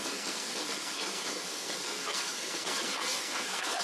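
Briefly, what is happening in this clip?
Steady hiss.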